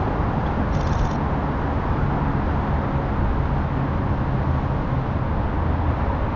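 Steady street traffic noise, with a brief high sparkling chime about half a second in.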